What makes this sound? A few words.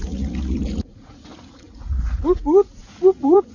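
human voice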